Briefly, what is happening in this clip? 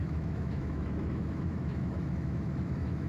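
Small passenger boat's engine running steadily, a loud, even low rumble, with the rush of water from its wake.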